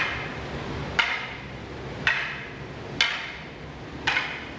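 Wooden aikido practice swords (bokken) clacking together, five sharp wood-on-wood strikes about a second apart, each with a short ring.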